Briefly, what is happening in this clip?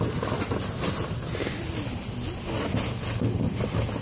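Plastic bags rustling and crinkling as gloved hands rummage through bagged trash, with irregular crackles and scrapes throughout.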